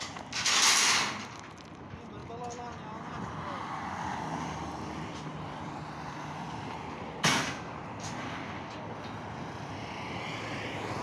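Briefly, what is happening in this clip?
Steel reinforcing bars clattering as they are pulled off a car's roof rack and dropped onto a pile: three longer rattling bursts and one sharp metallic clank, over a steady hum of road traffic.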